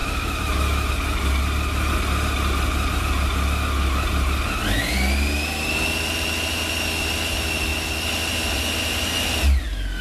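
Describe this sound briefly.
Triumph Tiger 800XC's 800 cc inline three-cylinder engine idling just after starting.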